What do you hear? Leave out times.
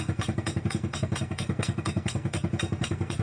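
Small motorcycle engine running with a rapid, even putter.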